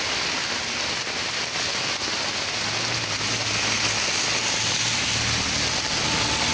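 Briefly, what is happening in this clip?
Muddy rainwater runoff rushing fast down an open earthen channel into a storm water drain: a steady rush of water.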